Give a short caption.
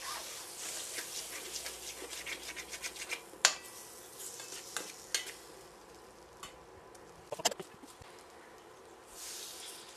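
A metal spoon stirring okra and onion masala in a steel pan, scraping and clinking against the pan.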